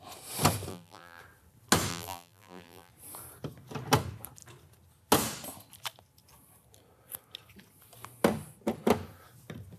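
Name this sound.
drill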